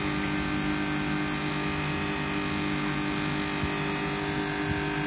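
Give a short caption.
Steady hum of running aquarium equipment, its pitch unchanging throughout.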